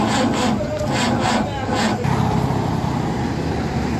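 About two seconds of quick, uneven rasping scrapes, roughly three or four a second, then a steady low road rumble of passing traffic.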